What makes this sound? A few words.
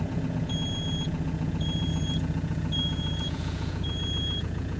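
diesel engine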